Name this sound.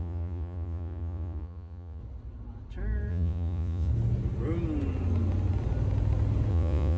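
motorhome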